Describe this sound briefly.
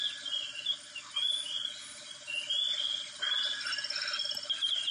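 Wild birds chirping and trilling over a steady drone of insects, many short calls repeated throughout.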